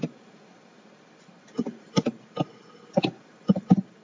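Computer keyboard typing. A single keystroke comes first, then a pause of about a second and a half, then a quick run of about seven key clicks.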